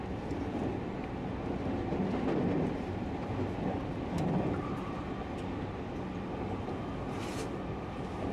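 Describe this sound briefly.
JR Central 313 series 1100-subseries electric train running, heard from on board: a steady rumble of wheels on rail.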